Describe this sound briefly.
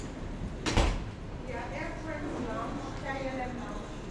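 Airport terminal concourse ambience.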